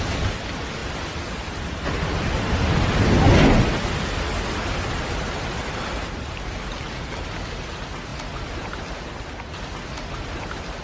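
Waterfall rushing steadily, with a louder surge of water about three seconds in.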